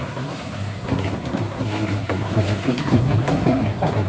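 Steady low rumble of a gas stove burner under a wok of soup, with soft rustling and light ticks as handfuls of fresh mendai leaves are dropped into the pot.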